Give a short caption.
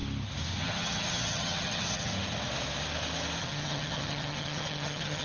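Jeep Wrangler engine running under load as it crawls up a rocky, rutted trail, its note rising and falling as the throttle is worked.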